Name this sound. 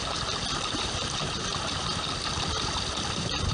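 boat motor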